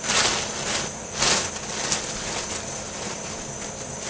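Hands rummaging in a cardboard produce box: two short rustles of packing and produce, about a third of a second and one and a half seconds in, then a few faint handling clicks. A steady high insect buzz runs underneath.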